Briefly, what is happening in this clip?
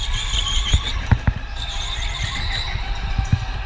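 Electric go-kart's motor whining, its pitch rising and falling with speed, with the tyres squealing through corners several times. A low buffeting rumble with small knocks runs underneath.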